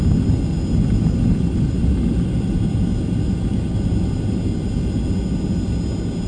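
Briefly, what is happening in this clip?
Jet airliner cabin noise during the landing rollout.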